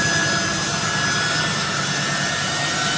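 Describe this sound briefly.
The turbofan engines of a U.S. Air Force C-17 Globemaster III transport running close by: a steady rush with high turbine whines that sink slightly in pitch.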